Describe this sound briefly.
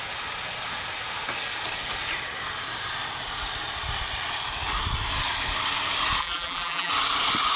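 Power Wheels toy-car motor and gearbox whirring as its wheel drives a chain-link gate along.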